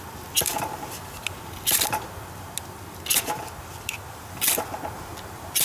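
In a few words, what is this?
ferro rod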